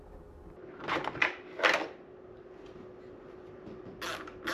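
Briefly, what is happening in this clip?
Clicks and clatter of a Can-Am Spyder F3's stock plastic taillight unit being worked loose and handled.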